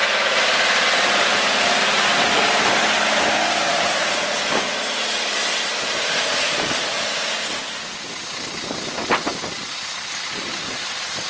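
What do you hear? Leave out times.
Heavy diesel engines of farm tractors and semi-trucks running in a harvest field. After a short drop, a loaded Volvo semi-truck's diesel engine pulls steadily through deep mud.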